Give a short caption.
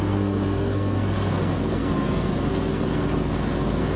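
Commercial lawn mower engine running steadily: a constant, loud low hum that holds the same pitch throughout.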